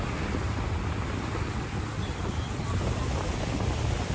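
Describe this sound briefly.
Wind rushing over the microphone on a moving boat, with a low rumble underneath, growing gradually louder.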